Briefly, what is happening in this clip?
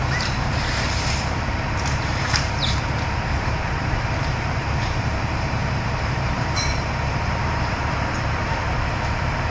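Steady low rumble of a large engine running.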